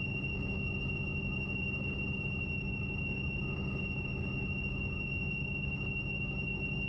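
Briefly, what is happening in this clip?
Metal being cut on a Colchester lathe, with a steady high-pitched squeal from the cut over the machine's hum.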